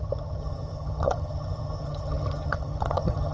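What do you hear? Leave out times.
Underwater sound of a scuba dive.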